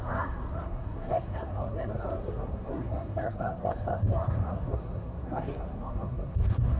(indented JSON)
{
  "title": "berlin, wildmeisterdamm: gropiushaus, innenhof - the city, the country & me: inner yard of gropiushaus",
  "date": "2011-08-03 19:14:00",
  "description": "playing kids, worker lads logs on a truck\nthe city, the country & me: august 3, 2011",
  "latitude": "52.43",
  "longitude": "13.47",
  "altitude": "54",
  "timezone": "Europe/Berlin"
}